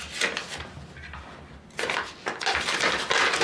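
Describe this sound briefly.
Rummaging through a bag and clothing: fabric rustling, with scattered small clicks and knocks as objects are handled.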